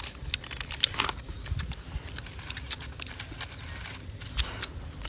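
A small foil packet crinkling and crackling as it is handled and torn open by hand, in irregular short crackles.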